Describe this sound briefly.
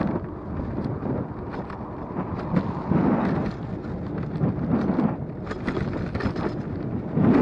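Wind buffeting the microphone and road rumble from a moving Superpedestrian electric scooter, with repeated knocks and thumps from bumps in the road surface. The noise comes in uneven surges, loudest a little before the two-thirds point.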